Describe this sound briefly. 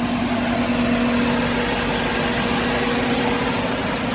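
Aston Martin Vantage Roadster's V8 engine idling steadily through its exhaust.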